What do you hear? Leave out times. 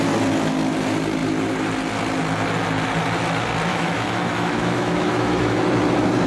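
A pack of racing kart engines running at speed around a dirt oval, several engine notes overlapping, their pitch rising and falling as the karts lift and accelerate through the turns.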